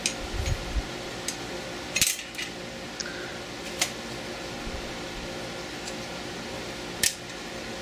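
Scattered light metal clicks and clinks of steel parts being handled on an AR-15 barrel and gas block, over a steady low hum. The sharpest clinks come a little after one and a half seconds in and again near the end.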